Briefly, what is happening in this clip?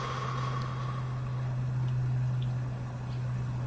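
A steady low motor hum, like a vehicle engine running.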